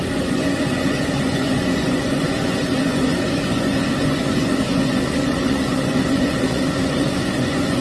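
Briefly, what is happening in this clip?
Pet grooming stand dryer running steadily: a constant fan-and-motor whir with a steady low hum.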